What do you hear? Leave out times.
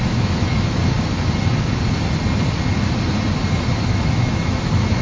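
Steady low rumble of an Airbus A320 full flight simulator's engine and airflow sound in the cockpit during the climb after takeoff, with the engines at climb thrust and a faint high whine over it.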